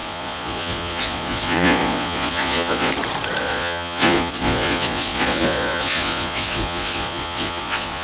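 Four-week-old Miniature Schnauzer puppies scuffling over each other and mouthing plush toys: irregular scratchy rustles and soft knocks, with a few very brief high squeaks and faint low grunts.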